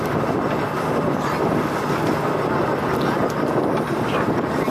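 Fishing boat's engine running steadily, with wind buffeting the microphone.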